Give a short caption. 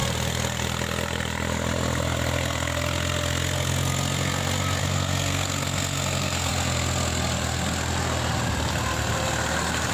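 Mahindra Sarpanch 275 tractor's three-cylinder diesel engine running steadily.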